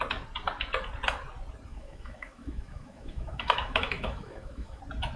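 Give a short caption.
Computer keyboard typing: quick runs of keystrokes in a few short bursts with pauses between them.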